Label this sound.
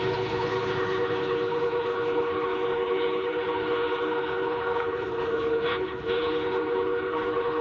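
steam locomotive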